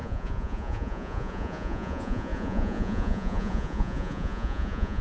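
Steady low rumble of city street ambience, like distant traffic, with a faint hum that swells from about two seconds in.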